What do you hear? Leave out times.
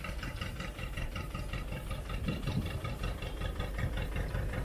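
Small fishing boat's inboard engine running at low speed close by, with a steady, even, rapid beat.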